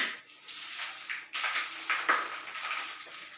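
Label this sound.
rag wiping tile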